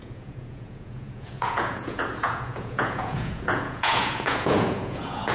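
Table tennis rally in a doubles game: the ball clicks off paddles and the table about twice a second, starting about one and a half seconds in after a quiet pause.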